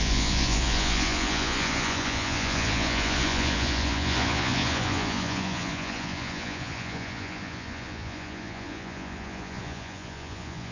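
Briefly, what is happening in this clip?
A car driving past on a wet road.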